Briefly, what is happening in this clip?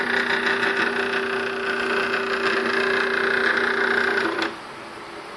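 Stepper motor driving a belt-driven carriage along steel guide rods on a homemade CNC axis: a steady pitched hum with a fast, even ticking.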